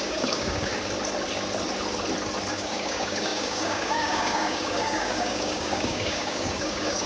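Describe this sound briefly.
Aquarium pump's return flow splashing and trickling steadily into the tank water, with a steady low hum under it.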